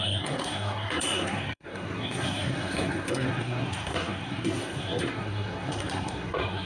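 Steel ladle stirring and scooping milk with chhena in a steel saucepan: light clinks and scrapes of metal on metal over a steady low hum.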